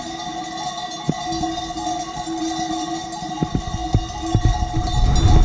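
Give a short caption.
Many sheep bells clanking together continuously as a large flock is driven along, with a steady jangle of overlapping ringing tones.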